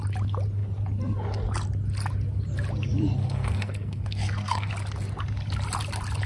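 Fish feeding at the surface of a pond: faint, scattered small splashes, slurps and pops as many fish break the water together.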